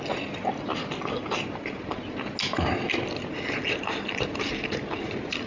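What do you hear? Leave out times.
Close-up mouth sounds of eating pork intestine and rice.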